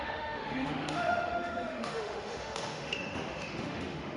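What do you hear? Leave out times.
Badminton racket strings striking a shuttlecock again and again during a doubles rally.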